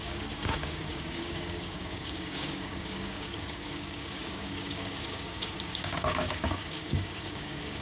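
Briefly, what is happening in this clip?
Meat and vegetables with freshly added cabbage frying in a pan: a steady sizzle.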